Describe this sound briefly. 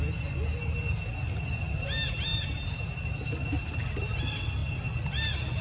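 Steady high-pitched drone of insects over a low steady rumble.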